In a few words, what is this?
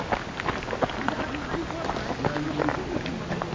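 footsteps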